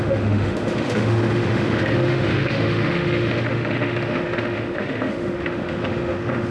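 Freshly boiled spaghetti and its hot cooking water pouring from a pan into a perforated aluminium colander: a steady splashing, draining hiss with a few light clicks.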